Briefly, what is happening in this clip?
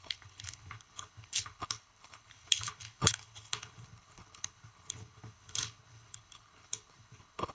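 K'nex plastic rods, connectors and wheel parts clicking and snapping together as they are fitted by hand.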